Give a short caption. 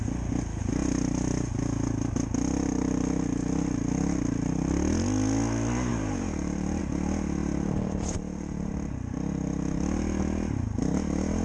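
Honda CRF450L's single-cylinder four-stroke engine running under way on a dirt trail, its pitch rising and falling as the throttle is worked.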